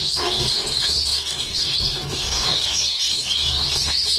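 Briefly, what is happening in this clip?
Finches, Gouldian finches among them, chirping in a steady, dense chatter of short high notes, with a brief flutter of wings now and then.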